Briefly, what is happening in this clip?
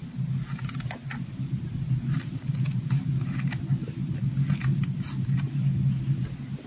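Scissors cutting repeatedly through a kitchen scrub sponge: crisp, crunchy snips as the blades bite through the abrasive blue scouring-pad layer and the yellow foam.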